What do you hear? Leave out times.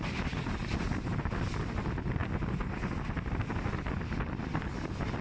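Wind rushing over the microphone at the open window of a passenger train running at speed, with the train's running rumble beneath: a loud, steady roar.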